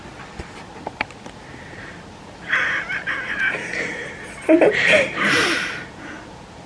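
Stifled laughter: breathy huffs and wheezes pushed out through the nose, then a short voiced giggle about four and a half seconds in, the loudest part.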